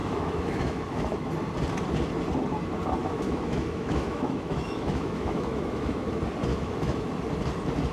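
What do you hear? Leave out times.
Passenger coaches of an Indian Railways train rolling past: a continuous loud rumble of steel wheels on the rails, with a clickety-clack as the wheels cross the rail joints.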